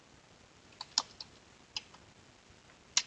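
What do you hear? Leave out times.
Sparse computer keyboard keystrokes: about nine short clicks, alone or in quick pairs, over a quiet room background as a terminal command is typed.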